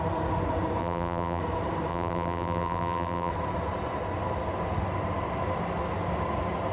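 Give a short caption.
Hong Kong MTR M-Train (Metro Cammell) electric multiple unit running at speed, heard from inside the carriage.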